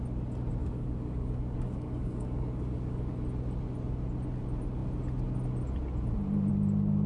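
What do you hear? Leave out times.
Turbocharged Mazda MX-6 engine heard from inside the cabin. It starts at a steady run.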